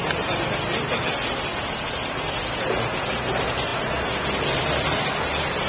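Steady street background noise: traffic and indistinct voices.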